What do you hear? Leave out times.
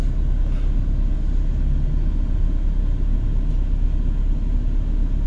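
Car engine and road rumble heard from inside the cabin.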